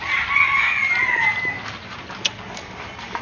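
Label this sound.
rooster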